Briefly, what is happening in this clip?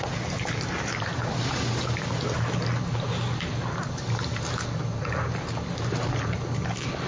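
Boxer mother licking and mouthing her wet newborn puppy, cleaning it just after birth: a run of irregular wet licks, smacks and chewing clicks. A steady low hum runs underneath.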